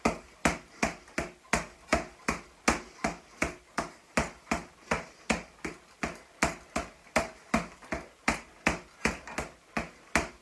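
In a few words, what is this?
punching ball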